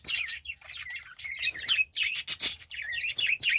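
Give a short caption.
A small flock of budgerigars chattering and warbling, many quick chirps overlapping without pause.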